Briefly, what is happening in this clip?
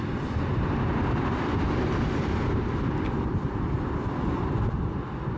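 Boeing 737 jet engines at taxi power.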